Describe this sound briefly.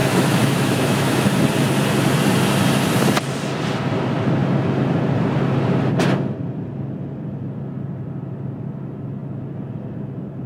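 Helicopter cabin noise in flight: a steady low drone from the rotor and engine.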